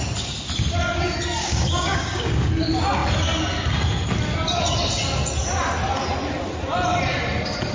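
A basketball being dribbled and bounced on a hardwood gym floor during a pickup game, in short repeated strikes, with players' voices echoing in the large gym.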